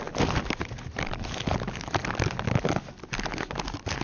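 Plastic bag crinkling and rustling as it is handled: a dense, irregular run of crackles.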